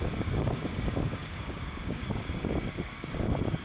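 Motorcycle engine running while riding on a bumpy dirt road, with irregular low gusts of wind buffeting the microphone.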